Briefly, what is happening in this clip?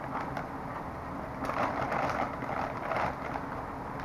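Close-up crunching of thick kettle-cooked potato chips being chewed, a scatter of sharp crackles.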